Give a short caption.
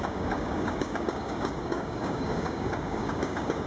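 R160A subway train running along an elevated steel structure, growing louder as it approaches and passes.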